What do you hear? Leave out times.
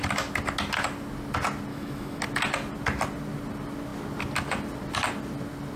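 Typing on a Langtu membrane gaming keyboard. There are two runs of fast, dense keystrokes.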